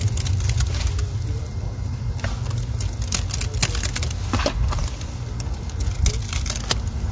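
Hands squeezing and crumbling wet powder paste, with clumps breaking apart and dropping into the container: a run of irregular crackles and crunches over a steady low rumble.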